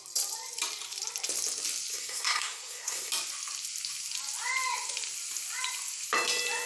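Sliced onions and green chillies dropped into hot mustard oil in a steel kadhai, sizzling and spitting, with several sharp clinks of the steel plate against the pan.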